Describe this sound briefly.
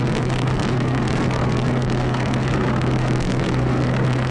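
Yamaha 250 single-cylinder motorcycle engine running steadily at cruising speed, one unchanging engine note, under a dense rush of wind and road noise.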